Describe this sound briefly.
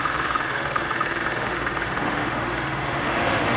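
Pegas 21-inch scroll saw running steadily, its blade cutting through a 3/4-inch wooden board.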